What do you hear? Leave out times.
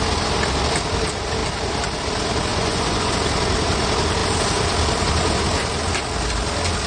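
An engine runs steadily with a low hum and a constant noisy wash of machinery.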